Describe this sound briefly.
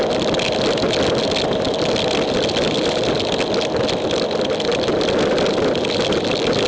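Honda ST1100 V4 motorcycle riding through heavy rain: a loud, steady rush of wind, rain and engine drone on the bike-mounted camera's microphone.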